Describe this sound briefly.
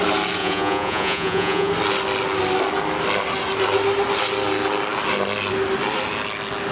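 ALZRC Devil 380 electric RC helicopter in aerobatic flight: a steady high whine from the motor and rotor head, with rushing blade noise that swells and fades as it manoeuvres.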